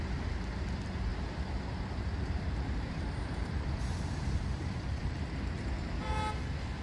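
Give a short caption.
Steady low rumble of city traffic.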